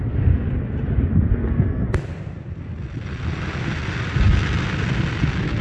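Aerial fireworks going off: low booms, a sharp crack about two seconds in, then a sustained crackling hiss from about three seconds on as the glittering stars burn out.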